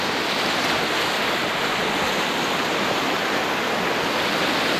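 River rapids rushing around a tandem whitewater canoe as it runs through them: a steady, loud wash of water.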